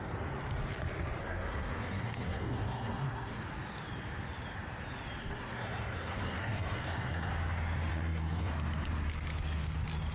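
Steady high-pitched buzz of insects, with a low hum underneath that grows louder past the middle and a few faint ticks.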